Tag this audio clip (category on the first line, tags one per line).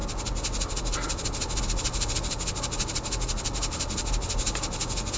Sound effects > Animals
foley
simulation